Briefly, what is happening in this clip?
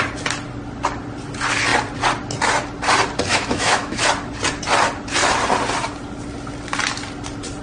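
Coarse bark potting mix being handled and pushed into a terracotta pot: gritty scraping and rubbing in two longer bursts.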